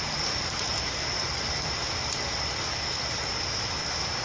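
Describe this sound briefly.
Campfire crackling with scattered sharp pops, over a steady high chorus of crickets and a hiss of rain.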